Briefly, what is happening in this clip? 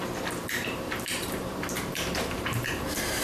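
Close-miked eating sounds: wet squishes, smacks and chewing, broken by scattered sharp clicks.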